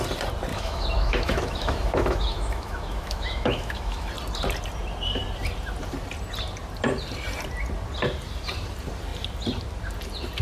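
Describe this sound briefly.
Wooden spatula stirring a thick chicken curry masala in a stainless steel pot.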